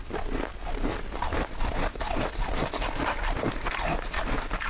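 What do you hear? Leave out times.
Close-miked chewing of a mouthful of crunchy, powdery white frost ice: a dense run of crisp crunches and crackles.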